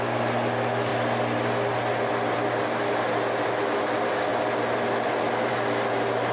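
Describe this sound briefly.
Large vane axial flow fan running: a loud, steady rush of air with a low hum and several steady lower tones.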